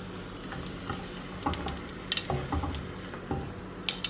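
Dried red chillies frying in hot coconut oil in a nonstick kadai over a steady low hum. A spatula knocks and scrapes the pan through the middle, and a few sharp crackles come near the end.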